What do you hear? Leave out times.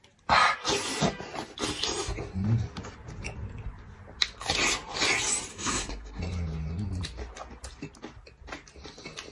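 Close-miked eating sounds: wet chewing and meat being pulled apart by hand from a braised head in sauce. The sounds come in uneven bouts with short pauses between them.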